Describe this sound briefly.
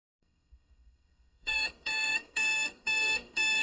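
Bedside alarm clock going off.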